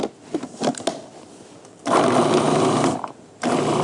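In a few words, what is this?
food processor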